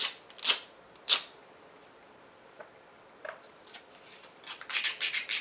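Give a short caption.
Sandpaper rubbed by hand over a small 3D-printed plastic ring to smooth away the printer's layer lines. Quick scratchy strokes come in spells.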